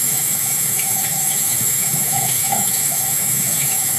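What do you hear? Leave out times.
Water running steadily from a bathroom sink faucet, an even hiss.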